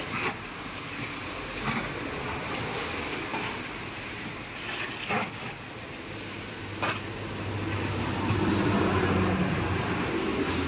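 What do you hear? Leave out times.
Steady outdoor noise with scattered clicks.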